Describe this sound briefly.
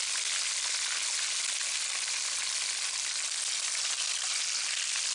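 Whole fish frying in hot oil in a frying pan.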